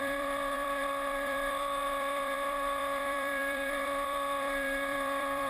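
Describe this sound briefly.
Electric motor and propeller of an RC airplane, heard from its onboard camera.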